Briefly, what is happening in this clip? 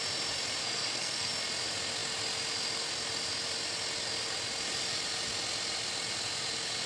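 Hose-type pet blow dryer running steadily with a high whine, its air stream blowing on a Saint Bernard's coat.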